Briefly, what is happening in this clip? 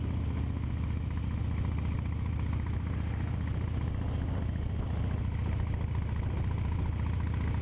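Harley-Davidson V-twin engine running steadily as the motorcycle cruises at an even speed, a deep rumble with no revving.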